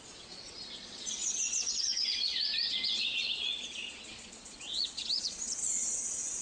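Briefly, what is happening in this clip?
Several birds singing at once, a busy chorus of overlapping chirps and whistles.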